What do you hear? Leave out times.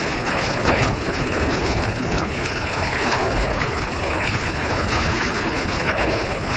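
Steady rush of water spray from the fishing boat's deck sprinklers hitting the sea, over the low rumble of the vessel under way.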